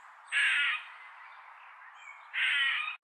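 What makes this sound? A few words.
animals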